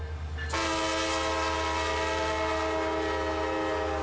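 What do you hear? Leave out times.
Alaska Railroad EMD SD70MAC diesel locomotives hauling a passenger train past, the lead locomotive's horn sounding a long blast, a short one and another long one for a grade crossing over the steady low rumble of the diesel engines. After the horn the locomotives and cars rumble past on the rails.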